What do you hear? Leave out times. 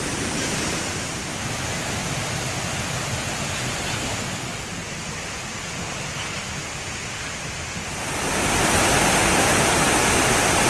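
Steady rush of fast-flowing water, a muddy creek running over rocks.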